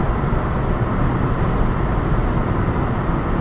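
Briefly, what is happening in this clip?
Steady road and tyre noise of a car cruising at about 65 mph, heard from inside the cabin.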